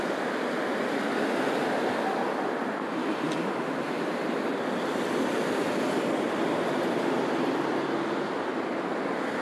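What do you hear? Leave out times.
Road traffic: cars, SUVs and a pickup driving through an intersection, their tyre and engine noise swelling and fading as each one passes, with several louder passes.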